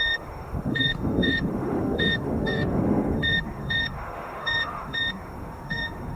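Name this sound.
RC transmitter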